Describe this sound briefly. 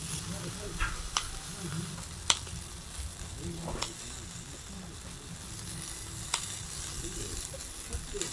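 Freshwater eel fillets sizzling on a metal grill grate, with sharp clicks and scrapes of a spatula and tongs against the grate as the pieces are turned.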